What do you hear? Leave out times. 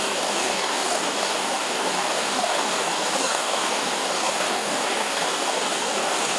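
Steady rush of a river flowing close by, with a faint high whine that comes and goes.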